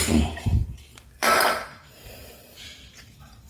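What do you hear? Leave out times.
Butane refill work on an S.T. Dupont Ligne lighter.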